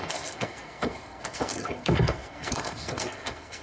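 Box jumps: feet land with one heavy thump on a low platform about two seconds in, with smaller scuffing steps on gravel around it.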